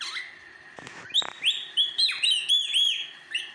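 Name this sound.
parakeet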